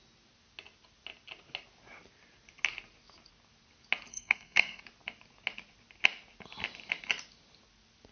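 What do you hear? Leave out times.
Irregular sharp clicks and short scrapes of a precision screwdriver's small Phillips bit seating in and turning tiny screws on a circuit board inside a plastic plug-in socket housing.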